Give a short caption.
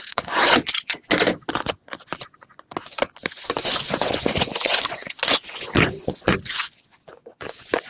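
A cardboard trading-card hobby box being torn open and its foil-wrapped card packs pulled out and stacked: crinkling, rustling and tearing in irregular bursts with short gaps.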